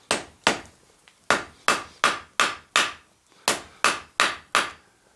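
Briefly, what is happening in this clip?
Hand hammer striking a red-hot wrought iron strap on an anvil.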